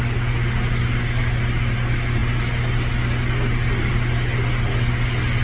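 A steady low machine hum under a constant hiss, unchanging throughout.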